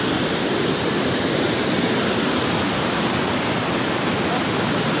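Waterfall: falling water making a steady, even rush with no pauses.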